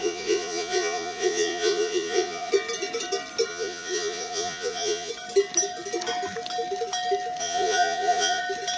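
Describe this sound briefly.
Many bells on a moving herd of goats, clanking and ringing without a break.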